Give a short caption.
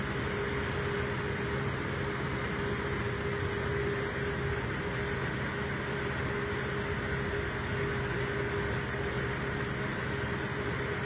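Steady machinery drone with a constant mid-pitched hum riding on it: fairground machinery running, such as a generator or a ride's power unit.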